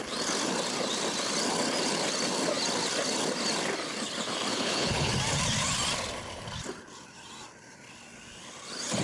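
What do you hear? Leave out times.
Radio-controlled solid-axle monster truck driving hard on dirt: its motor whining up and down with the throttle and its tyres scrabbling through loose dirt.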